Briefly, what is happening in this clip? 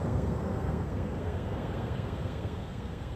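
Storm surf: heavy waves breaking and washing up the beach.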